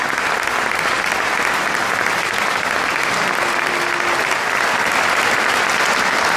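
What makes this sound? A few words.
applause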